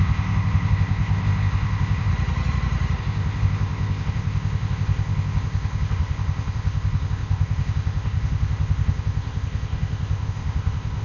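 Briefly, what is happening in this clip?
2021 Honda Rebel 1100 DCT's 1,084 cc parallel-twin engine idling steadily.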